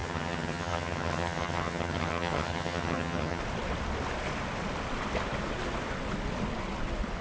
Quand la vague devient danseuse et qu'elle transporte dans ses mouvements les rêves d'un voyageur